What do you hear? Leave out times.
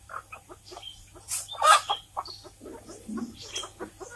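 Free-range village chickens (ayam kampung) clucking and giving short cries at irregular intervals, with scattered knocks and rustles.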